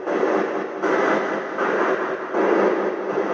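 Radio static hissing in short blocks that switch abruptly about every three-quarters of a second, as from a spirit box sweeping through radio stations during a ghost-hunting question session.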